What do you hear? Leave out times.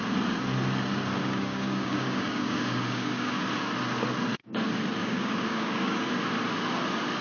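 Floodwater rushing through an underground parking garage, a steady noise of churning water with a low hum underneath.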